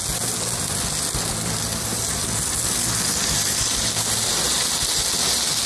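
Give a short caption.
A half-pound smash burger patty sizzling on a Blackstone flat-top griddle as it is pressed flat under parchment paper with a steel smasher.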